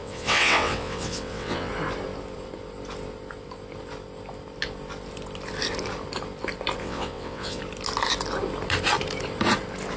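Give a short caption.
Close-miked mouth sounds of someone eating noodles.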